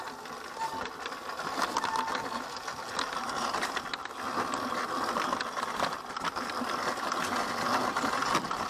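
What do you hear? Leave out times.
Electric dirt bike riding slowly over a rocky trail.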